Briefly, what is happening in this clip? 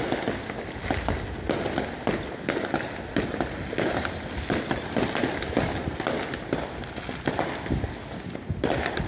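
Fireworks going off across the city: a dense, irregular patter of overlapping bangs and cracks, near and far, over a steady rumble.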